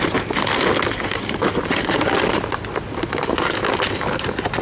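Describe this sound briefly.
Plastic bag and woven plastic rice sack crinkling and rustling as they are untied and handled.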